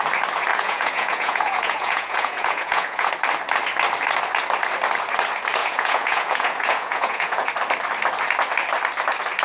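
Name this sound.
applause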